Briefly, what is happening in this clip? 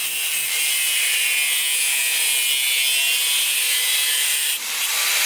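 Power grinder's abrasive disc grinding the steel of an old hammer head: a steady, high hissing grind with a faint motor whine.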